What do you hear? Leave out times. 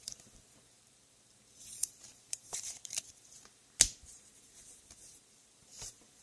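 Trading cards and plastic card sleeves being handled on a tabletop: scattered soft clicks, rustles and slides.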